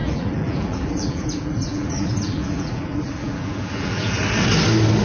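Steady road and engine noise heard from inside a moving car, with a few short, high, falling chirps in the first couple of seconds. Near the end an oncoming bus passes close by, its engine and rush of air swelling to the loudest point.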